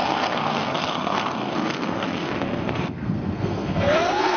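Fighter jet's engine noise as it flies past, a steady rushing noise that suddenly thins out about two and a half seconds in and comes back a second later. As it returns, a single clear tone rises and holds.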